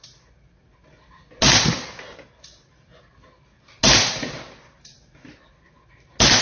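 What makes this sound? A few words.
BB gun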